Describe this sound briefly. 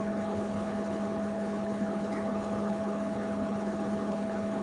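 Steady electrical mains hum: a low tone with several fainter higher tones held level throughout, with no other sound.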